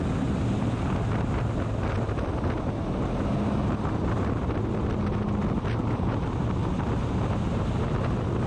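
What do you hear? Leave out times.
Race car's engine running at a steady speed, heard from an onboard camera with heavy wind buffeting the microphone.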